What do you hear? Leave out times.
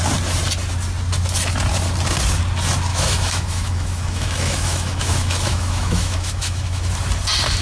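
A vinyl (PVC) car seat cover rustling and rubbing as it is worked down over a seat back by hand, with a few sharper clicks and knocks, over a steady low hum.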